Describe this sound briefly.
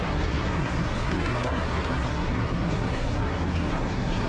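Hot spring water pouring steadily into an open-air bath.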